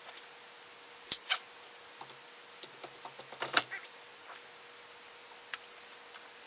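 Scattered metal clicks and knocks as an Atlas 9-inch lathe spindle, chuck mounted, is set down into the headstock's bearing seats, over a faint steady hum. The sharpest click comes about one and a half seconds in, with a cluster of smaller knocks about three to four seconds in.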